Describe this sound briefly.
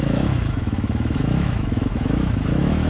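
Off-road dirt bike engine running hard the whole time, its revs rising and falling with the throttle.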